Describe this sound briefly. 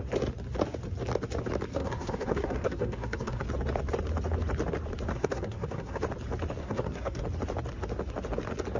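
Dense rustling and rapid crackling of a fox's fur being rubbed by hand.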